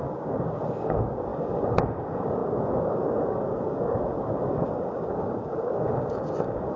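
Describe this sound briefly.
Ammunition depot on fire, its munitions going off in a dense, unbroken rumble of explosions heard from afar. A few sharper cracks stand out.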